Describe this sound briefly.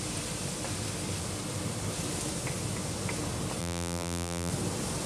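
Chopped red onions sizzling steadily in hot oil with garlic-ginger paste, stirred with a wooden spatula in a nonstick wok.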